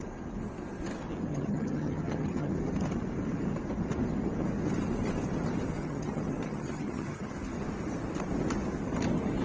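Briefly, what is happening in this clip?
Steady rush of wind on the microphone and tyre noise from an electric bike being ridden, with several louder gusts in the first part.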